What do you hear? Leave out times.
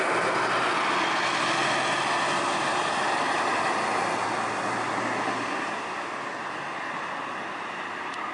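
Scania K360 coach's diesel engine pulling up a street under load.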